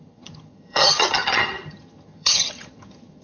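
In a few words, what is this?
mixing bowl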